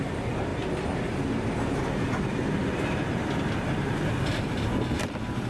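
Heritage passenger carriages rolling past with a steady rumble, their wheels clicking over the rail joints now and then, with a sharp clack about four and a half seconds in.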